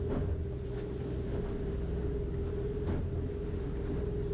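Motorboat engine running steadily at trolling speed, a constant hum over a low drone, with a couple of short splashy bursts about a third of a second in and about three seconds in.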